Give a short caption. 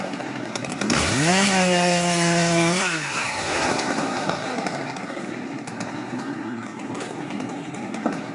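Husqvarna 390 XP two-stroke chainsaw running and being revved.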